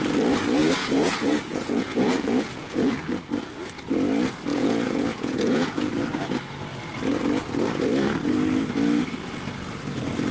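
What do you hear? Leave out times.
Enduro dirt bike engine heard up close from the bike itself, revving up and down over and over as the throttle is worked through the track's obstacles.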